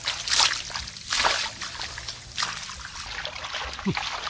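Bare hands digging and scraping through sandy soil and grass, a few separate swishing scrapes, with a short vocal sound near the end.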